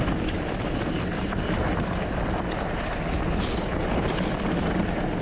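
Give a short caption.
Steady wind rushing over the action camera's microphone, mixed with the rolling rumble of an electric mountain bike's tyres on a dirt and stone trail.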